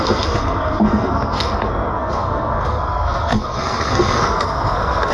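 Airsoft gunfire: a quick run of shots at the start, a few scattered single shots, and one loud sharp shot about three seconds in, over a steady rushing background noise.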